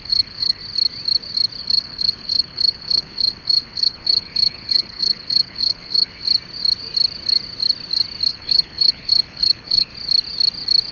Corbonod, France - Locusts
Locusts are singing in the grass during a hot summer evening in Corbonod, a small village where grape vine are everywhere and beautiful.